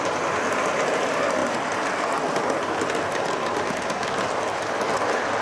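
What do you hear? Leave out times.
Model train rolling along metal track, heard from on board a wagon at the rear: a steady rumble of wheels on rail with clattering over the rail joints.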